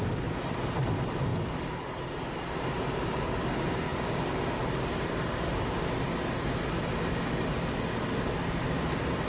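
Steady road noise of a car driving at highway speed, heard from inside the cabin: a continuous low rumble of tyres and engine.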